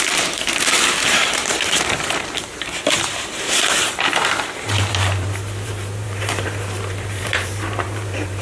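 Plastic packaging crinkling and rustling as objects are handled and unwrapped from a cardboard box, with a few sharp clicks, louder at first and thinning out. About five seconds in, a steady low hum starts and holds.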